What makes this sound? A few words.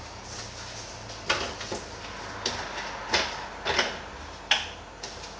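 funnel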